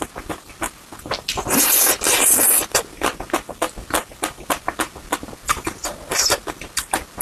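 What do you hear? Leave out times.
Close-miked chewing of a chocolate-coated ice cream bar: a steady fine crackle of the hard chocolate shell breaking between the teeth.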